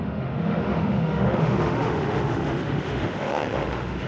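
Formation of North American T-6 Texan trainers passing overhead, their Pratt & Whitney R-1340 radial engines droning together, loudest about one and a half seconds in, with the pitch sweeping as they go by.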